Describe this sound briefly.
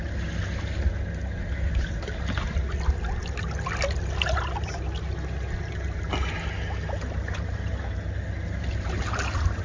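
Shallow saltwater sloshing and trickling around a wading man's legs and hands as he holds a large snook in the water to revive it, with a few sharper splashes, over a steady low rumble.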